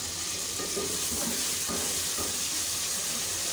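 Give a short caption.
Sliced onions sizzling as they fry in oil in an aluminium pressure cooker, being stirred with a wooden spatula that knocks against the pot a few times.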